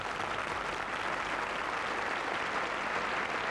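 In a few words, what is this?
applause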